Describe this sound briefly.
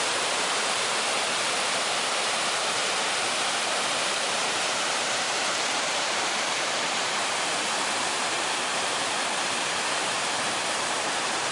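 Canal water flowing, a loud, even, unbroken rush.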